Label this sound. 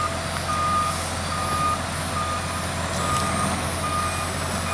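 backup alarm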